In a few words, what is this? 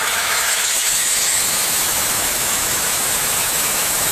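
wood lathe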